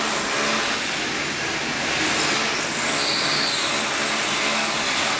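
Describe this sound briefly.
Automatic wall rendering machine running: a steady mechanical noise from its motor drive.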